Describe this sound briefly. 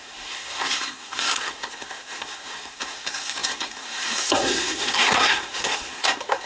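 Papers and small objects handled on a wooden desk.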